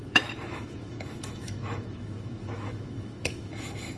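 Knife and fork cutting through a stack of pancakes, the cutlery clicking against the plate a few times, two clicks sharper than the rest: one just after the start and one near the end.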